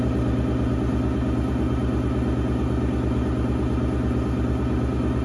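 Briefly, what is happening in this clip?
Electric pottery wheel motor humming steadily, the wheel head turning at a constant speed.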